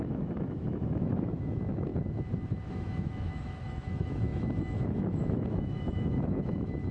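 Dutch level-crossing warning bells ringing steadily over a loud, low rumble. Further steady tones join about a third of the way in.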